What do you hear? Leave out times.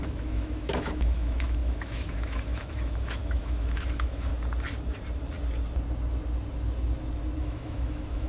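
Cleaver chopping through lobster shell and striking a stainless steel counter.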